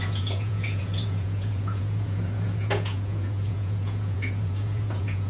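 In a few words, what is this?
bathtub water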